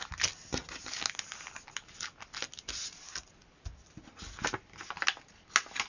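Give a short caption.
Brown kraft paper bag rustling and crinkling as it is handled and laid flat, in irregular short bursts with small clicks.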